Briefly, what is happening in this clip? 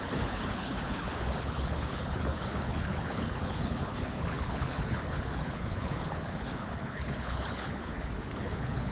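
Canal water lapping and splashing around a moving gondola, with wind buffeting the microphone and a steady low rumble of motorboat traffic.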